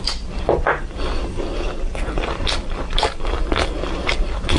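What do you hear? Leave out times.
Chewing and biting as meat is pulled off a pork rib bone by mouth, a dense run of quick mouth clicks throughout.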